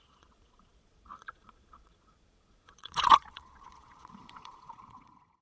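Seawater splashing and gurgling against an action camera's waterproof housing at the surface, with one loud splash about three seconds in, followed by muffled underwater bubbling.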